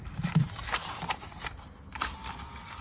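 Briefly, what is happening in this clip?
Handling noise from an AIWA GS202 portable cassette player being picked up and put down on a wooden floor: scattered plastic clicks and knocks.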